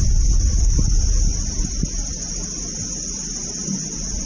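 Steady, high-pitched insect chorus with a low rumble underneath; the sound cuts off abruptly near the end.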